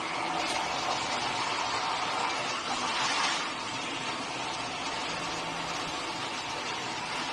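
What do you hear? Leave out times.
Machine running steadily as printed vinyl wrap film winds onto its roller: a continuous mechanical hum with faint steady tones.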